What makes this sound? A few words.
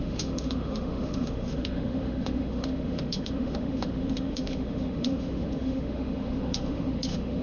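cutlery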